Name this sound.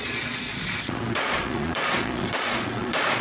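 hammer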